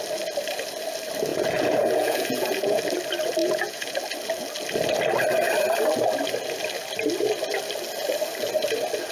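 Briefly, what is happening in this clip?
Scuba regulator breathing heard underwater.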